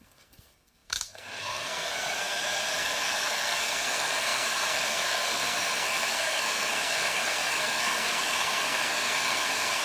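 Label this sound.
heat gun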